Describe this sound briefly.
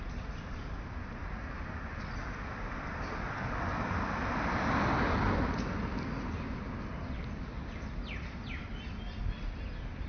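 A vehicle passing close by on the road.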